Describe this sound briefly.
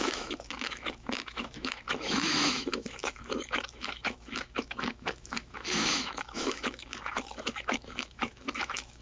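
Close-miked crunching and chewing of steamed female blue crab: shell and legs cracked and bitten, with wet chewing.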